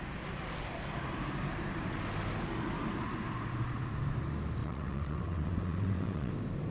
rašínovo nábřeží, House martins feeding
House martins feeding at the heavy trafic at Výtoň. Just the day of the 150th anniversary of birthday of Gustav Mahler.The Botič creek estuary is just few meters from here, and perhaps good resource of insect.